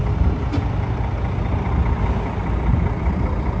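Engine of a city bus running close by, a steady low rumble over general street traffic noise.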